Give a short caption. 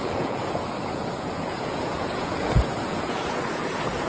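Rushing water of a rain-swollen creek, a steady whitewater roar.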